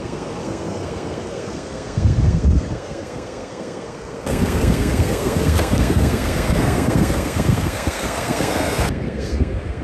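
Waves washing in over sand in the shallows: a steady rush of foaming surf that jumps suddenly louder about halfway through and cuts off abruptly near the end. A brief low wind buffet on the microphone comes just over one and a half seconds in.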